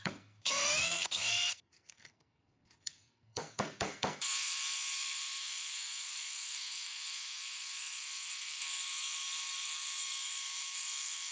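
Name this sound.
trim router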